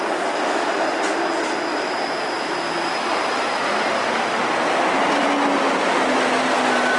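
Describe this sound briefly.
A TTC Flexity Outlook low-floor streetcar pulling in beside the stop and slowing to a halt: steel wheels rolling on the rails with the drive's hum.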